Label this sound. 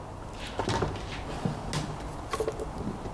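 LED strip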